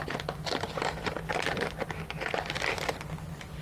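Cellophane packaging of clear acrylic stamp sets crinkling and rustling in the hands as it is handled, a string of irregular crackles.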